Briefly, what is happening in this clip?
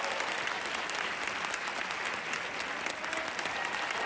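Audience applauding: a dense, steady clatter of many hands clapping.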